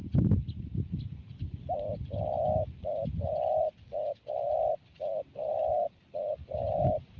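Spotted dove cooing: a run of about six short-then-long coo pairs beginning about one and a half seconds in. Before it, low rustling and wind noise on the microphone.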